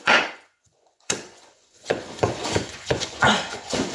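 Chef's knife cutting a whole pineapple on a wooden cutting board: two separate knocks in the first second and a half, then a quick run of cuts and knocks on the board from about two seconds in.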